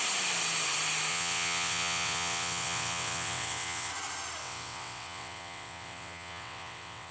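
Diesel farm tractor at full throttle pulling a weight sled, its engine running hard. About three and a half seconds in the engine note drops in pitch and the sound grows quieter.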